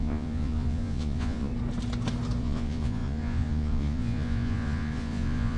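Steady low machine hum of a warehouse store's background machinery, with one constant tone over a low rumble, and a few light clicks between about one and three seconds in.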